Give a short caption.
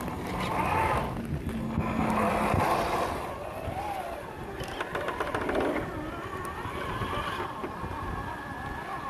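Traxxas TRX-4 RC scale crawler climbing rock: its 21-turn Titan brushed motor and gear train whine as it creeps and surges, with tyres scraping on the stone.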